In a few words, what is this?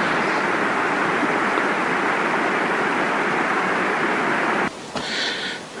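ambient noise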